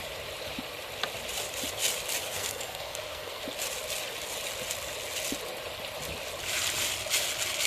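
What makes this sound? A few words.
water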